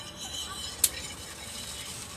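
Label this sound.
utensils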